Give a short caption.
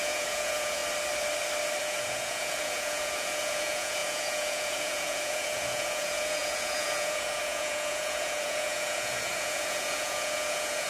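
CNC router spindle cutting into a wooden pillar turning on the machine's rotary axis: a steady tone over the hiss of the bit milling the wood.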